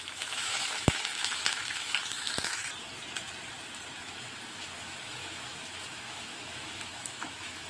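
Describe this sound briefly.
Chopped onions sizzling in hot oil in a kadai, frying until they begin to change colour.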